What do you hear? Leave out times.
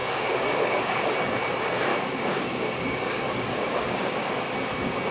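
Pet grooming blower running steadily as its air nozzle blows out a rabbit's Angora wool, a constant rush of air with a faint whistle.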